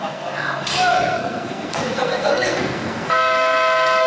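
Over the spectators' voices, a court game buzzer sounds: a steady electric horn that starts suddenly near the end and holds.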